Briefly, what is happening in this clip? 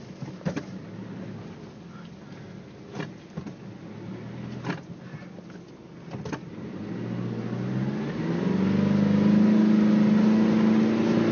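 Pickup truck engine heard from inside the cab, running quietly at low speed over a rough forest track with a few knocks and rattles.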